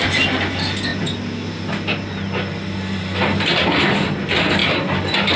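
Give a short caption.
Komatsu PC210 hydraulic excavator's diesel engine running steadily under load.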